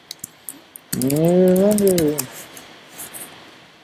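Light clicks from a computer mouse and keyboard while a file is exported. Over the clicks, a wordless hummed voice is held for about a second and a half, its pitch rising slightly and then falling.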